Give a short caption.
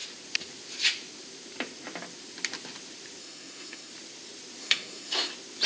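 Cordless drill-driver backing screws out of an aircraft's sheet-metal lower engine cowling.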